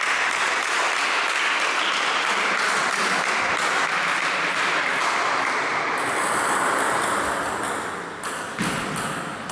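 Table tennis balls clicking and bouncing in an echoing sports hall, many quick ticks over a steady hiss that dies away about eight seconds in. Separate sharp hits of a new rally start near the end.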